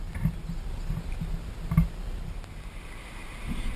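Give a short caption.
Angler kayak moving on slow river water: water washing against the hull.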